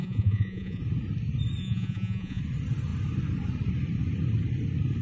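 Steady low rumble of a passenger train running away down the track.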